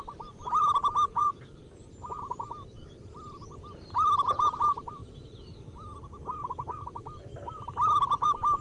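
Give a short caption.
Zebra doves (perkutut) cooing: repeated phrases of rapid staccato coo notes.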